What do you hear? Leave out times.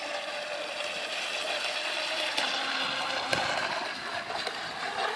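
Radio-controlled scale outboard racer model boat running across the water, its motor whine rising and falling in pitch with the throttle. There are a couple of sharp clicks.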